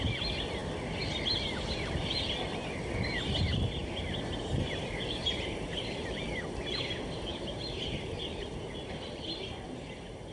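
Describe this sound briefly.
Many birds chirping in a dense, continuous twitter of short calls over a steady low background rumble.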